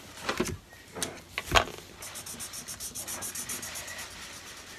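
A few light clicks and taps of markers being handled. Then, from about two seconds in, a felt-tip marker scratches on paper in fast, even back-and-forth strokes as a picture is coloured in.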